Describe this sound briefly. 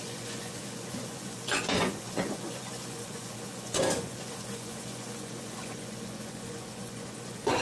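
Ground onion-and-tomato paste frying in hot oil over chickpeas in a non-stick pan.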